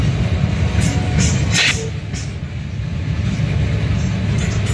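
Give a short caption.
Freight cars (covered hoppers and tank cars) rolling slowly over a grade crossing: a steady low rumble of steel wheels on rail, broken by scattered sharp clicks and clanks. Heard from inside a car.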